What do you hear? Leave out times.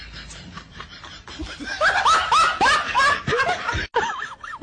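A toddler laughing.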